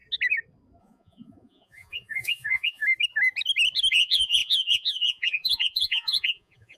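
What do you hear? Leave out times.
Sooty-headed bulbul (kutilang) singing loudly.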